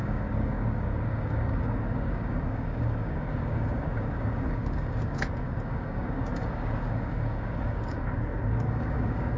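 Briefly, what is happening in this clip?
Mercedes-Benz W124-series car driving on an open road: steady engine and tyre-on-road rumble.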